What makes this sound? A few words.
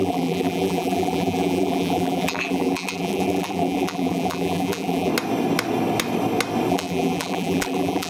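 hammer and anvil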